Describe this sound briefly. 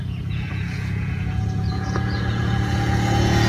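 Outdoor ambience with a low rumble and faint small-bird chirps.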